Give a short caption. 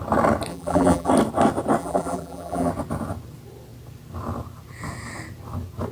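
Pencil drawing on paper close to the microphone.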